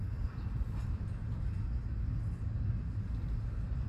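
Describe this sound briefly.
Double-stack intermodal freight train rolling past: a steady low rumble of wheels on rail.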